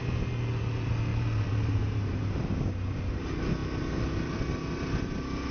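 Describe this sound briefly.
Yamaha motorcycle engine under way, heard from the rider's seat: its note climbs in pitch again and again as the throttle opens, dropping back between climbs.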